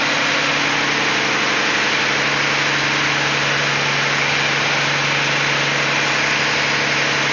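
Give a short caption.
Fishing boat's inboard engine running steadily, heard up close inside the engine room, with a constant low drone.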